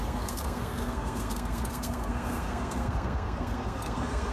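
Steady low outdoor rumble with a faint hum, and a few light clicks of a metal wristwatch being turned over in the hand.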